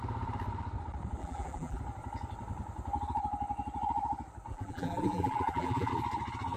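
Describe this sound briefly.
Royal Enfield Himalayan's 411 cc single-cylinder engine running as the motorcycle rides slowly, a steady low thump throughout.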